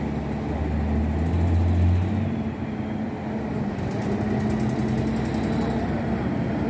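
Diesel engine of a double-decker coach running as the bus drives slowly past close by, with a deep engine hum that is strongest a second or two in.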